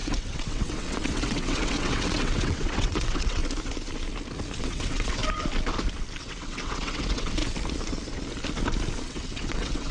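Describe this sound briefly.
Transition TR500 downhill mountain bike ridden fast down a dirt forest trail: a steady rush of tyre, wind and rattling-bike noise.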